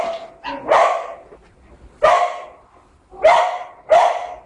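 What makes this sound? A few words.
dog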